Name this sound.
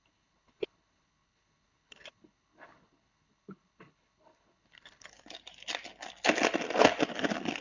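foil wrapper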